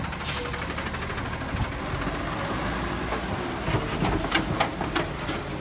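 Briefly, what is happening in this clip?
Natural-gas Autocar ACX rear-loader garbage truck running as it drives slowly past.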